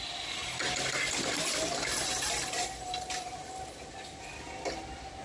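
Level-crossing barrier booms lifting, their hanging metal lattice skirts jangling and clattering for about two seconds. A faint steady tone sounds underneath, and there is a single click near the end.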